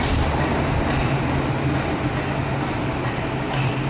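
Steady workshop background hum and hiss, unchanging throughout, with no distinct event.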